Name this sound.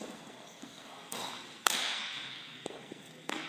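baseball catch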